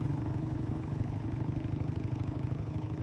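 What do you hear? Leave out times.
Steady low engine rumble of passing traffic.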